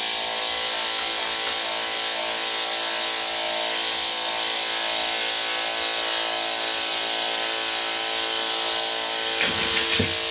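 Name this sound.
hair clippers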